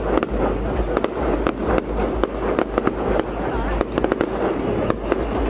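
Aerial fireworks display: shells bursting overhead in a rapid, irregular string of sharp bangs over a steady crackle.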